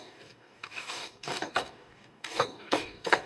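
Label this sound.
wire brush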